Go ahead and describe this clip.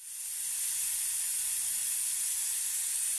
Dropping a smoke bomb on the ground
Mixed together from these three sounds:
grenade, smoke-bomb, smoke, bomb, knockout-gas, leak, smoke-grenade